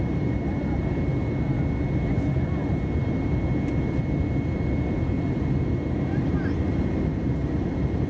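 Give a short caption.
Airbus A321 cabin noise in climb, heard from a window seat over the wing: the IAE V2500 turbofan engines and airflow make a loud, steady roar with a thin steady whine above it.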